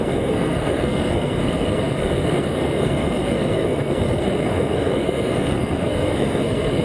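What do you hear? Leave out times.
Kawasaki KLX250SF's single-cylinder four-stroke engine through a Muzzy aftermarket exhaust, running at speed.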